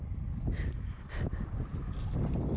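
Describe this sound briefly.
Steady wind rumbling on the microphone over water noise around a small boat at sea.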